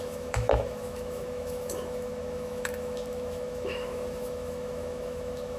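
Two sharp clicks close together about half a second in, then a few faint taps, as metal brake parts and tools are handled. Under them runs a steady humming tone.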